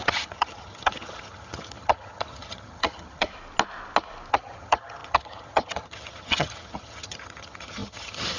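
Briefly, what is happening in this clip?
Hammer blows on wood: a few scattered strikes.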